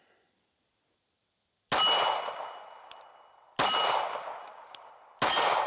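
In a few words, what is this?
pistol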